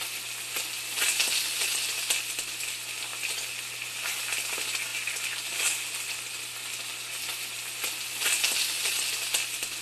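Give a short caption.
Food frying in a pan: a steady sizzle with scattered crackles and pops.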